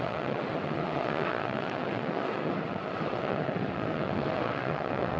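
Jet airliner engines running: a steady rushing noise with a faint, even whine through it.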